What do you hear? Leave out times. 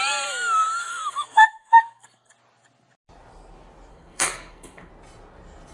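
Hairless cat yowling: one long, drawn-out meow falling slightly in pitch.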